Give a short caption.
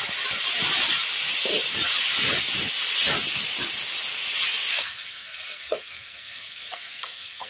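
Loud sizzling and hissing as water meets the hot oil and fried spice paste in a metal wok, with a metal spatula stirring and scraping the pan.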